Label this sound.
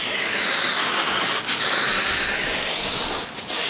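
spray can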